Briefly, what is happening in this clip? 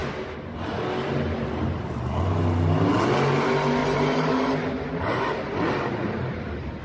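Monster truck's supercharged V8 engine revving hard over and over, its pitch sweeping up and falling back in long surges as the truck drives and wheelies on a dirt arena floor.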